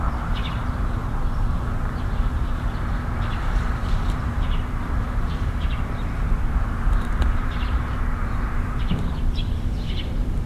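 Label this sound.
bird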